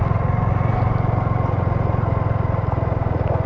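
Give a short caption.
Yamaha R15 V3's single-cylinder 155 cc engine running steadily while the bike rides slowly over a gravel track.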